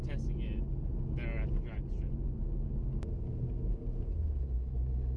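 Honda Civic Si's four-cylinder engine droning steadily at cruise, heard from inside the cabin. About three and a half seconds in, the drone dips and settles into a lower, steadier pitch.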